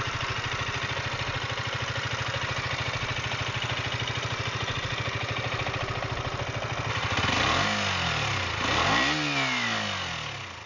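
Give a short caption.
KTM 125 Duke's 124 cc single-cylinder engine idling steadily.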